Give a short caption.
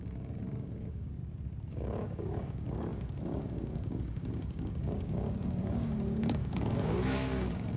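ATV engines revving up and down as the quads are driven through a creek, with water splashing and spraying off the wheels.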